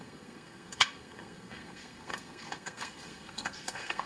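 Small irregular clicks and light scrapes of a small screwdriver working on a clock's plastic movement housing during disassembly, with one sharp click about a second in.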